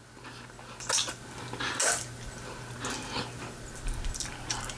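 Close-up eating sounds: wet chewing and lip smacks, with a few sharp smacks, the loudest about one and two seconds in.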